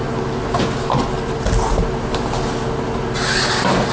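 Cardboard packaging being handled and set aside on a desk: a few light knocks in the first two seconds, then a short rustle and knock as a wrapped item is laid down near the end, over a steady low hum.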